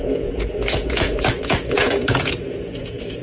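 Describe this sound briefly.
A deck of cards being shuffled by hand.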